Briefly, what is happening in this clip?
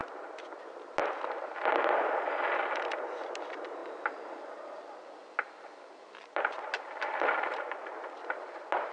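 Aerial fireworks going off.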